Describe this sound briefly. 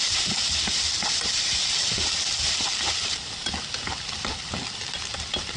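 Chopped onions sizzling in oil in a nonstick frying pan over medium heat, stirred with a wooden spatula that scrapes and taps against the pan.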